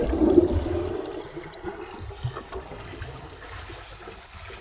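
Wind buffeting the microphone, a rushing noise with irregular low rumbles, fading out steadily.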